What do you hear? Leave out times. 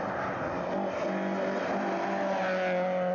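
A Ford Escort Mk2 rally car at speed passes close and drives off down the stage. Its engine note rises and steps down through gear changes.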